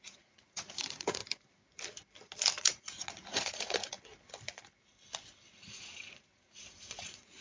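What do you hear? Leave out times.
Small resin diamond-painting drills rattling against a plastic tray in a series of short rattles.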